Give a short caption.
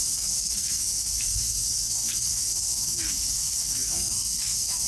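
A chorus of cicadas buzzing steadily and high-pitched, without a break.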